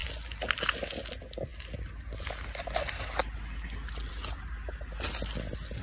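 Hiking boot pressing into a cow pat: soft, irregular squelching and crackling of wet dung and grass under the sole.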